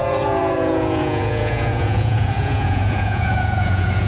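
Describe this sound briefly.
Approaching freight train's multi-chime locomotive horn sounding the grade-crossing signal (long, long, short, long), the last note sliding down in pitch as the locomotive passes. Under it a railroad crossing bell rings steadily.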